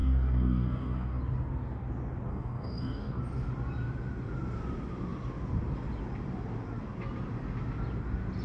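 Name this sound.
siren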